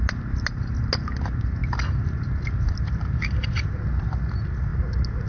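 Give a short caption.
A bent steel rebar hook clicking and scraping against an oyster shell as the oyster is pried open.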